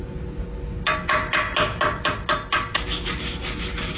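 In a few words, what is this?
wire brush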